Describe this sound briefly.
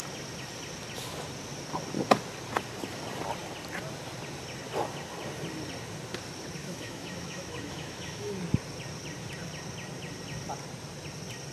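Outdoor ambience dominated by a steady high-pitched insect drone.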